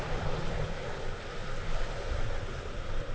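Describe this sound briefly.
Wind buffeting the microphone over waves breaking and rushing, with the drone of a center-console boat's engine running through the choppy inlet.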